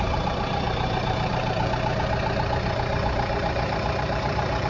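Kubota M6040 tractor's four-cylinder diesel engine idling steadily, heard from inside the closed cab.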